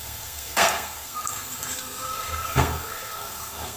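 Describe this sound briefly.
A perforated steel skimmer knocking against a steel kadai as deep-fried vadas are lifted from hot oil.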